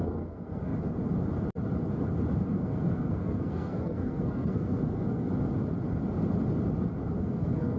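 Steady road and wind noise of a moving vehicle, heard from inside, a low rushing rumble that cuts out for an instant near two seconds in.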